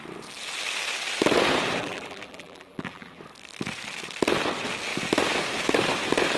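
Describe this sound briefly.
Brothers Pyrotechnics 'The Program', a 30-shot 500 g consumer firework cake, firing its shots in quick succession.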